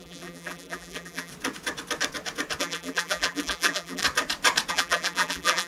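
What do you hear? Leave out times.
Wooden stylus scratching the black coating off a scratch-art card in quick, rapid strokes, with a few short pauses.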